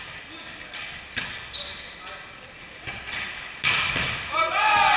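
Volleyball being played in a gym hall: a serve and a few sharp hand-on-ball contacts a second or so apart, the loudest smack about three and a half seconds in, followed by a player's long shout falling in pitch.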